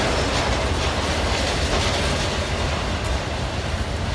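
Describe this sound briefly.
Double-stack intermodal train's well cars rolling past: a steady low rumble of steel wheels on rail.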